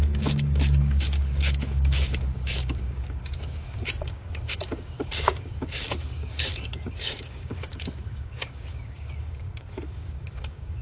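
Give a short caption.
Hand ratchet clicking in short irregular runs as bolts are tightened down on a coil pack install.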